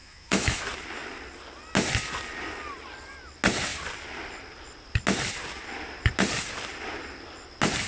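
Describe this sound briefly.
Aerial fireworks shells bursting.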